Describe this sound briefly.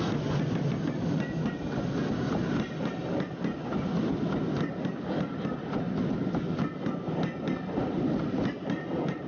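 Steam locomotive working hard as it approaches with a dense exhaust rush.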